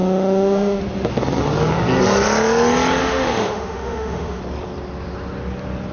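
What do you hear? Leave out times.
Cars accelerating hard one after another as they drive past.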